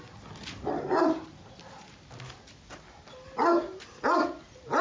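Dogo Argentino barking at a rope tug toy held in front of it: one bark about a second in, then three in quick succession near the end.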